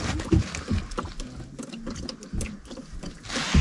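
Scattered light clicks and knocks over faint, indistinct voices, with a louder burst of noise near the end.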